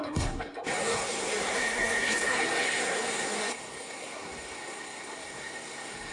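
KitchenAid stand mixer running with its wire whisk, whipping milk and meringue powder into foam: a steady motor whine that starts about half a second in and drops in level about three and a half seconds in.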